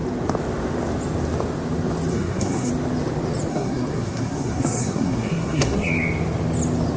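Portland streetcar running, heard from inside the car: a faint, steady low hum, with a few short, faint high chirps.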